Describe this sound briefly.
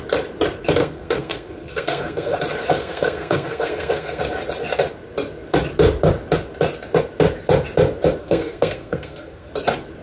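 Wire whisk beating egg custard in a stainless steel pot.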